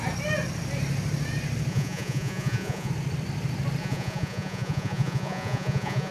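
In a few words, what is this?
engine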